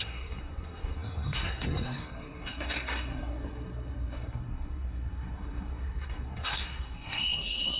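Chain-link dog-park gate being opened and shut, with metal clanks from the latch and frame and squealing hinges; a long high squeal comes near the end.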